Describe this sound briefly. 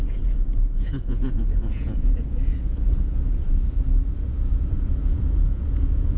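A car's engine and tyres heard from inside the cabin while driving: a steady low rumble.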